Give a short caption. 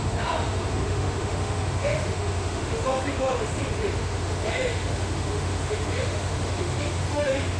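Electric blower fans inflating the fabric air race pylon run with a steady rush.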